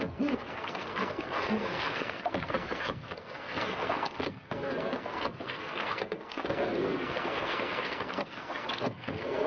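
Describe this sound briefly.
Choppy lake water splashing and slapping against a kayak's hull, with paddle strokes and wind on the microphone.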